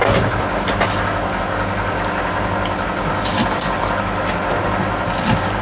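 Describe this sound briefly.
Kitchen knife slicing a green onion on a wooden cutting board.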